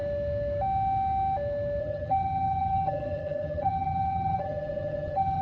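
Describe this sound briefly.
Railway level-crossing warning alarm sounding a steady two-tone signal that alternates evenly between a higher and a lower pitch. Underneath it is the low rumble of a passenger train passing on the rails.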